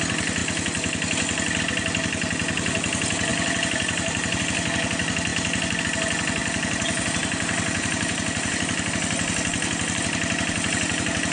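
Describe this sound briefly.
Single-cylinder diesel engine of a two-wheel hand tractor running steadily under load with a rapid, even chugging, as it pulls through a flooded rice paddy on cage wheels.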